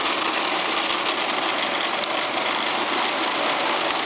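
Homemade gyro reaction drive model running: its cord-powered, motor-driven spinning wheels give a steady, loud mechanical whir.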